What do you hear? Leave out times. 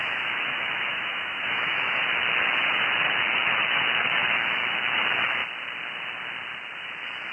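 Icom IC-7610 transceiver's receiver hiss on 20 meters in upper sideband, with the band noise cut off sharply at about 3 kHz by the radio's filter. The operator is listening after a CQ call and no station answers.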